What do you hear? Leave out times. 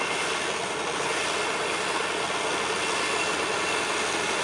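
Crawler tractor's diesel engine running steadily, growing gradually louder.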